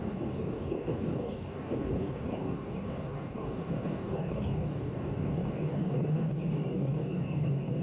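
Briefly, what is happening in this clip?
Keihan Main Line electric train heard from inside a passenger car, running at speed with a steady rumble of wheels and motors.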